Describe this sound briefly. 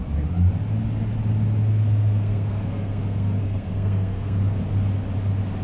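Class 142 Pacer diesel railbus heard from inside the saloon while running: a steady low drone from the underfloor diesel engine under the rumble of the wheels on the track.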